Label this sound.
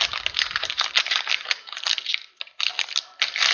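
plastic wrapper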